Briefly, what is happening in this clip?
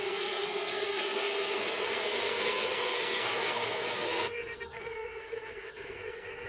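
A pack of Formula 500 speedway cars racing on a dirt track, their engines running hard and steadily.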